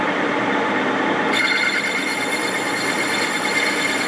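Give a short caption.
Metal lathe running with a boring bar cutting inside a spinning part, enlarging the bore to take a press-fit sleeve: a steady machining noise with a ringing whine.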